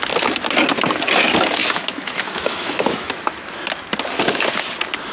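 Potted plants, plastic nursery pots and plastic bags being rummaged through by gloved hands: irregular crackling and rustling with scattered light knocks.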